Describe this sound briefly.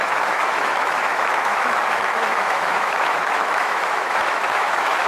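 Audience applauding steadily, many hands clapping together in a dense, even patter.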